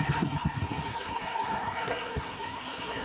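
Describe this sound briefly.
The electric motor of a Feilun FT011 4S RC speedboat running at speed, a steady high-pitched whine.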